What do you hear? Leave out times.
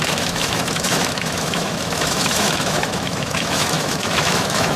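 Heavy thunderstorm rain drumming on a car's roof and windshield, heard from inside the car as a dense, steady patter of drop impacts.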